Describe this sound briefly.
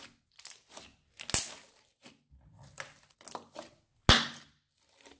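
Green glue slime mixed with sequins and small beads being kneaded, squeezed and stretched by hand: a dense, irregular run of sticky crackles and pops.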